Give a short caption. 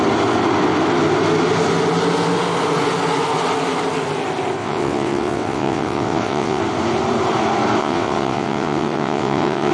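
A field of 305 sprint cars racing on a dirt oval, their 305-cubic-inch V8 engines running hard together. The overlapping engine notes keep rising and falling as the cars go round.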